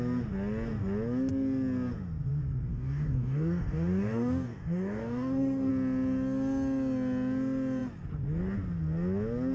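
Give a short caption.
Polaris Axys snowmobile's two-stroke engine revving up and down again and again as the throttle is worked through deep powder, with a few held stretches at high revs and brief drops when the throttle is let off.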